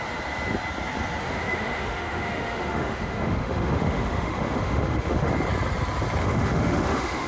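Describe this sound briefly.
Case IH 8250 combine harvesters running while cutting wheat.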